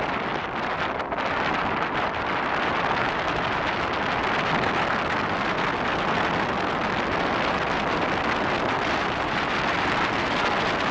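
Steady rushing noise of a car driving along: tyre and wind noise with no clear engine note.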